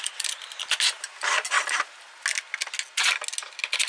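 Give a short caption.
Quick, irregular metallic clicking and rattling of a 10 mm hand tool running bolts in to fasten a swivel stool's seat plate to its chrome frame.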